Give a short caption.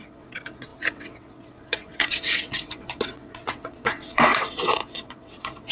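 A picture book's paper pages rustling and its covers giving soft irregular clicks as the book is handled and a page is turned.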